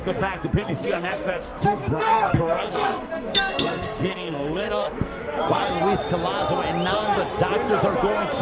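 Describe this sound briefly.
Indistinct voices and crowd noise in a boxing arena, many people talking over one another at once.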